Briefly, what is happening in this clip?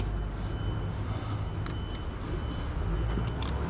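Ratchet strap being worked by hand to tension a cargo load.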